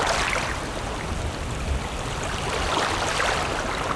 后沃海濱公園, Beigan Township - Tide
Sound of the waves, Small beach, Tide
Zoom H6 +Rode NT4
福建省, Mainland - Taiwan Border